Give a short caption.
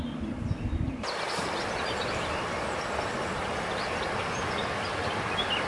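Steady rushing of flowing river water.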